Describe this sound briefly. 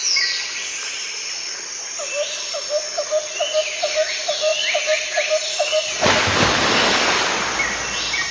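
Birds and insects calling in a steady chorus.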